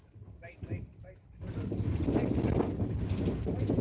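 Cabin noise inside a moving van: a steady low engine and road rumble with indistinct voices, growing much louder about one and a half seconds in.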